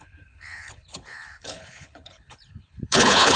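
A crow cawing twice about half a second in, with a few light clicks. Near the end, the HH Dabung tractor's diesel engine comes in suddenly, running loud and close.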